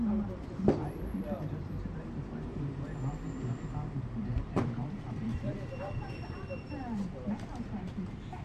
berlin, bürknerstraße: fassadenarbeiten - the city, the country & me: facade works
arbeiter auf gerüst hören radio
workers on scaffold listen to the radio
the city, the country & me: april 7, 2009
Berlin, Germany, 14 April